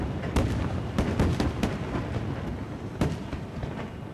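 Aerial fireworks shells bursting: a quick cluster of sharp bangs between about half a second and two seconds in, another about three seconds in, over a continuous low rumble of reports.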